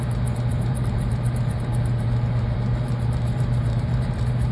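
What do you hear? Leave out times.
A steady low hum underneath faint, fine scratching and ticking as a plastic spudger is wiggled under the adhesive of an iPhone 14 Pro's proximity-sensor flex.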